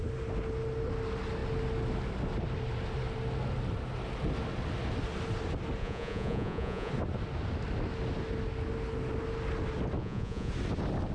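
Wind buffeting the microphone over the rush of wake and spray as a Stabicraft 2050 aluminium boat runs through choppy water. Underneath is the steady drone of its Honda 150 four-stroke outboard, with a held tone that drops out briefly a few times.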